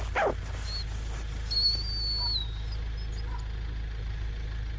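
Parson Russell terrier whining: a short sharp yelp about half a second in, then a thin, high whine that steps down in pitch at its end, over a steady low rumble.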